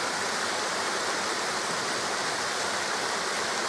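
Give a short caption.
Steady rushing of a forest stream over small rocky cascades.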